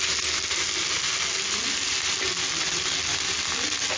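Potato and capsicum sabzi sizzling in a kadhai on the heat left in the pan after the gas is turned off: a steady hiss with a couple of light ticks.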